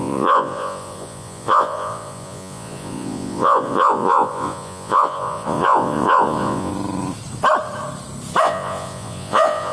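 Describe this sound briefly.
Small dog barking repeatedly: about fifteen short, sharp barks at uneven spacing, some in quick runs of two or three.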